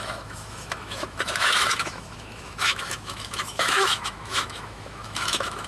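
Handling noise of a small folding stainless-steel Firebox Nano camp stove being set down and fitted on an aluminium camp table: a series of scrapes, clicks and metal clatters, loudest about one and a half and three and a half seconds in.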